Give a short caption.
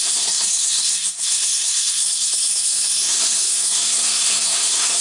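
Electric drill driving an all-metal paddle mixer through a thick, wet paper-clay mix (toilet-paper pulp, glue, caulk and flour) in a bucket.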